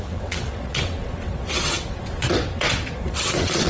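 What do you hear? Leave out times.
Scattered metallic clicks and clinks: a cordless ratchet and socket being handled and fitted onto the bolt of an ATV's gear shift lever, about a dozen short sharp sounds at uneven intervals.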